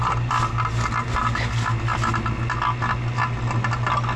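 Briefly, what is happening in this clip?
Refrigeration vacuum pump running steadily with a fast rattling chatter over a constant motor hum, pulling a vacuum on a split air conditioner's refrigerant lines.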